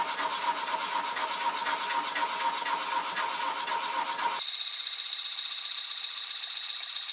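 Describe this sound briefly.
Starter motor of a 1982 VW Caddy's 1.6-litre diesel, jumped directly with wires, cranking the engine over steadily without it starting.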